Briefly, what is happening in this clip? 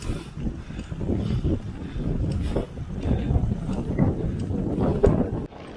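Wind buffeting the microphone of a camera riding on a road bicycle, rumbling in uneven gusts.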